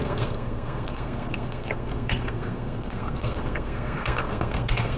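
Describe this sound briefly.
Typing on a computer keyboard.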